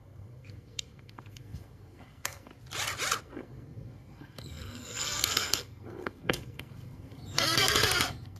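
Electric screwdriver whirring in about four short bursts, driving screws into the housing of a Makita angle grinder, its pitch sweeping up and down within each burst.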